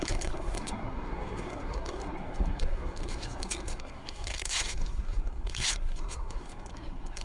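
Kitchen food-preparation handling: crunching and scraping with many short clicks and knocks, and two louder scraping rushes about four and a half and five and a half seconds in.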